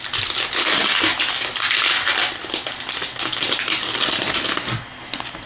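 Plastic trading-card pack wrapper being torn open and crumpled by hand: a dense, crackly crinkling that dies down about five seconds in.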